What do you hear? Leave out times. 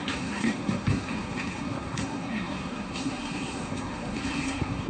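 Close-up eating sounds of instant noodles eaten by hand: scattered wet smacks and clicks of chewing and slurping.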